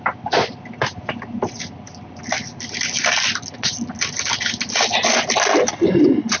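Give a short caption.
A trading card pack's wrapper being handled and torn open.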